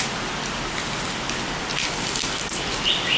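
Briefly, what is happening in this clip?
Orange rind being torn and pulled off by hand: irregular small crackles and snaps of the peel, some sharper than others.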